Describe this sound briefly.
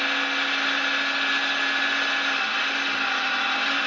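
Radio-controlled Liebherr 956 model excavator running, a steady whine of its electric motors and pump with a low hum underneath.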